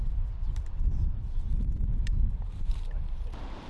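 Wind buffeting the camera microphone: a steady, loud low rumble, with a little leaf and brush rustle rising slightly near the end.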